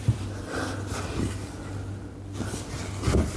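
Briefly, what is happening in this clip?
Scattered soft knocks and clicks of handling noise, about a dozen.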